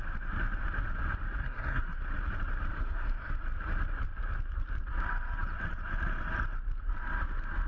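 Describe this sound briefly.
Vaterra Twin Hammers RC rock racer's electric motor and drivetrain running steadily with a constant whine, along with rumble from the tyres on dirt, picked up by a camera mounted on the truck. The noise drops away briefly a few times.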